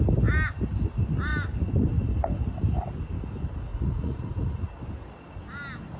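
A bird giving harsh caws: three about a second apart, then more near the end. Wind rumbles on the microphone, strongest at first and easing off, and there is one sharp click a little under two and a half seconds in.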